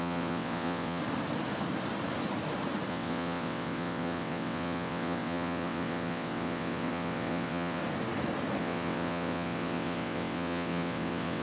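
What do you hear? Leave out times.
Waterfall plunging into a rock gorge: a loud, steady rush of falling water.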